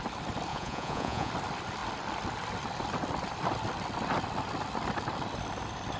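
A vehicle's engine running steadily on the road, with even road noise and no sharp events.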